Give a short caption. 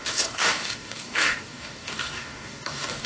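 A tarot deck being shuffled and handled.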